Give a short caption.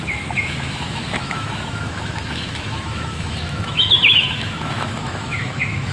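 Birdsong.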